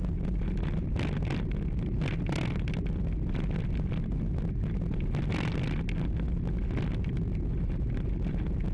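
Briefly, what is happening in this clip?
Heavy, constant low rumble of wind and road vibration on a handlebar-mounted camera's microphone as a mountain bike is ridden, with frequent sharp rattling knocks from the uncushioned camera mount jolting over bumps in the trail.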